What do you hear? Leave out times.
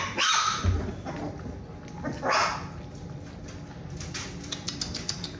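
Dog barking.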